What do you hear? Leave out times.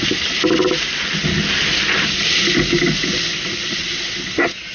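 Water rushing and splashing along the hull of a heeled sailboat under sail, surging irregularly as waves slap against the side.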